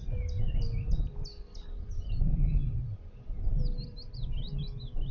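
Songbirds singing: a run of short, high repeated chirps, then a faster twittering phrase about three and a half seconds in. A low, uneven rumble runs underneath and is the loudest part.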